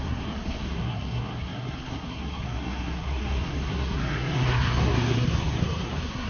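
Steady outdoor traffic-like background, with a low vehicle engine hum that swells and fades again about three and a half to five and a half seconds in as the vehicle passes.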